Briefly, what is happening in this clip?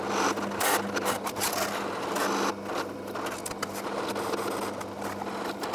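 Scattered light clicks and knocks of handling work.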